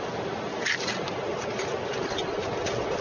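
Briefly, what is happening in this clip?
A 1995 Schwinn Classic Cruiser rolling over a dirt and gravel path: steady tyre noise with many small clicks and rattles from the bike and loose stones.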